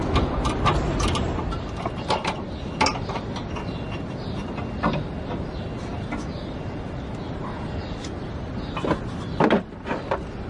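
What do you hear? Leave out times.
Ratchet wrench clicking in quick runs while it turns out the bolts of a car's rubber rear brake hose.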